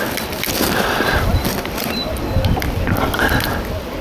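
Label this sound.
handling noise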